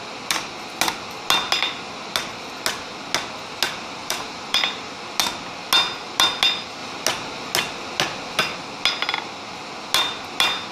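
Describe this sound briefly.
Blacksmith's hand hammer striking a red-hot steel bar on an anvil.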